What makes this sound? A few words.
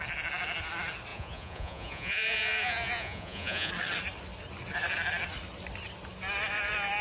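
sheep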